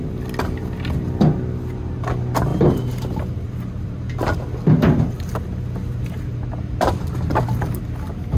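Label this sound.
firewood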